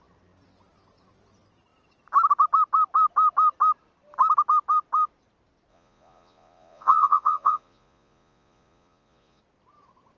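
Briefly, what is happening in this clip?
Zebra dove (perkutut/merbuk) cooing.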